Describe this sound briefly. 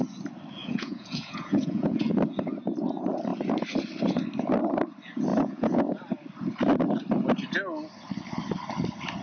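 Indistinct, muffled speech over a constant low rumble of noise, with scattered short knocks.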